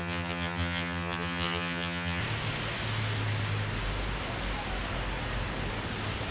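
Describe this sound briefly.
Heavy rain falling steadily.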